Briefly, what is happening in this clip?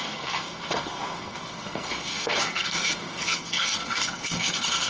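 Small craft brush scrubbing dust off the wooden case of an antique cuckoo clock: bristles rubbing and scratching on wood, with scattered sharp clicks and knocks as the case is handled.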